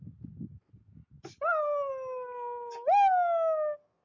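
A man's mock crying, in play: two long, loud wailing cries, the first sliding slowly down in pitch, the second jumping up and then sliding down again. Before them, for about the first second and a half, there is only soft low rumbling.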